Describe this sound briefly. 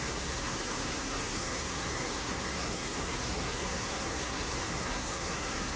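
Grain pit auger running loud and steady as it moves shelled corn unloaded from a hopper-bottom trailer, a constant mechanical noise with faint steady tones running through it.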